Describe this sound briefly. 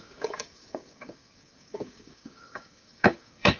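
Sharp knocks of a hand tool striking bamboo, in short runs of two to four blows with pauses between.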